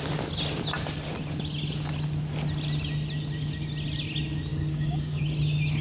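Songbirds singing in spring woods: a fast high trill about half a second in, then many short chirps and whistled notes. A steady low hum runs underneath, and a sharp click sounds about half a second in.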